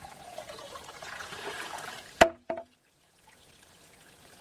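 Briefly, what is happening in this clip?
Shishi-odoshi bamboo deer-scarer over a steady trickle of water.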